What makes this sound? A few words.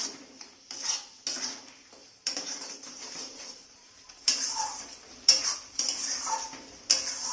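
spatula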